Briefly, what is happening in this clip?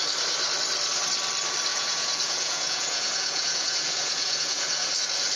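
Electric grain huller-mill running steadily while maize passes through it: a continuous, even mechanical noise.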